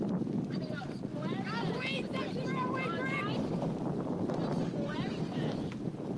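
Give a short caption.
Wind buffeting the microphone throughout.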